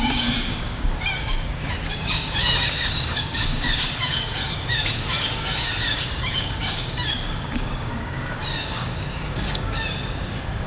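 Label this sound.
monkey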